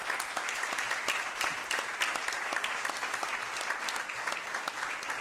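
A roomful of people applauding together, a dense, steady clapping that eases a little near the end.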